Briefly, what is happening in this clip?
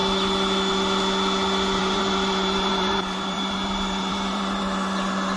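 Electric cream separator's motor running with a steady hum.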